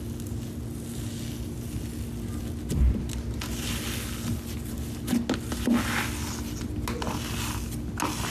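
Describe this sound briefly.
Thick icy-texture slime being stretched and pressed by hand, making crinkly, tearing crackles with scattered sharp pops, over a faint steady hum.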